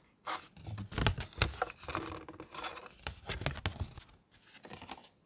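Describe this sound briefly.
Clear plastic sleeves of stickers and paper goods crinkling and rustling as hands handle them and the cardboard box, in irregular spells with brief pauses. A few soft knocks and low thuds come as items are set down.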